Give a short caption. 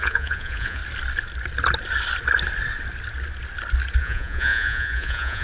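Sea water slapping and sloshing against a camera held at the surface, with irregular sharp splashes as waves wash over it and a low rumble of moving water.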